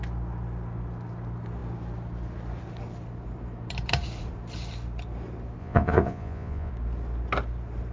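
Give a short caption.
A few scattered light clinks and knocks of metal barista tools against a portafilter and its stand during espresso puck prep, over a steady low hum.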